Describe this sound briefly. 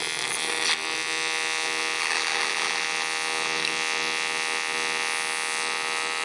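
Twin carbon arc welding arc running on AC at 120 hertz, soft waveform, about 70 amps.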